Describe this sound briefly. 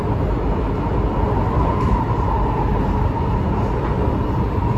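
Inside a C751B MRT train running between stations.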